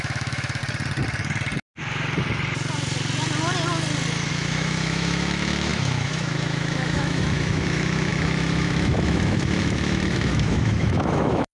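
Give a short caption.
A motorcycle engine running steadily under a loud rushing noise, its low note drifting slightly in pitch.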